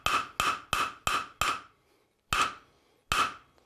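Hand hammer striking a steel square-bar frame on the anvil, each blow a sharp metallic ring. It goes as a quick run of about six blows at roughly three a second, a pause, then two slower blows, while the half-lap frame is knocked together and tightened. It ends with a light knock as the hammer is set down on the anvil.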